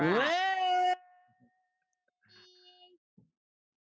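A man's voice whooping: one loud "ooooh" that sweeps up in pitch and holds for about a second, then trails away, with a short faint held note about two seconds later.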